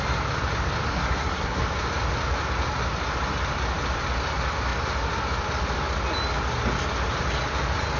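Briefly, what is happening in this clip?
Diesel engine of a Samsung MX6-2 wheeled excavator running at a steady low idle, an even rumble that does not change.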